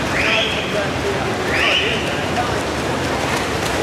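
Indoor swimming-pool race ambience: a steady wash of splashing from freestyle swimmers and spectator noise, with two short high-pitched calls about a second and a half apart.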